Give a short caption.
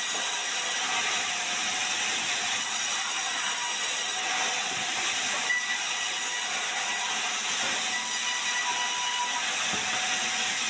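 Sawmill band saw cutting sengon (albizia) logs that are pushed by hand through the blade: a steady hissing rasp of the blade in the wood, with faint thin whining tones.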